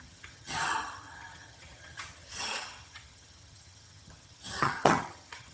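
Hand-tool and handling noises from the opened plastic housing of a pulse oximeter as the screws holding its metal battery cover are taken out and the cover removed: a few soft swishes and light clicks, with a sharper click about five seconds in.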